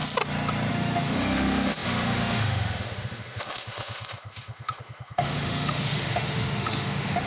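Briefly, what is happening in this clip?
Motor scooter engine running at low speed.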